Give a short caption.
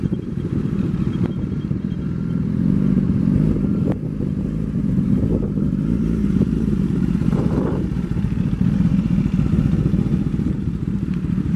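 Motorcycle engines running at low speed, the throttle opening and easing off during slow, tight manoeuvring, swelling louder a few times.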